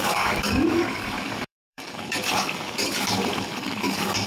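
Meat pieces sizzling in a metal kadai while a flat spatula stirs them, with clicks and scrapes of the spatula against the pan. This is the meat being fried down in spices. The sound cuts out completely for a moment about two seconds in.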